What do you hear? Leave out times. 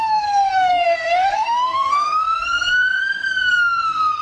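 Fire department vehicle sirens.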